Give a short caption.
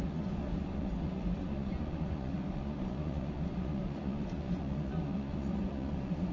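Airbus A320 cabin noise while taxiing: a steady engine drone with a constant low hum and rumble, unchanging throughout.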